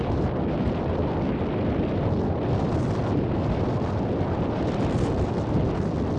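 Wind buffeting the microphone: a loud, steady rush with a low rumble, even throughout.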